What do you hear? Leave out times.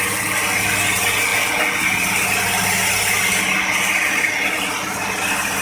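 Hitachi hydraulic excavator's diesel engine running steadily while the machine works its boom and bucket in swamp mud.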